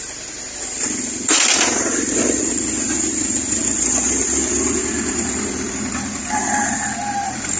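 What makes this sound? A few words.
pickup truck engine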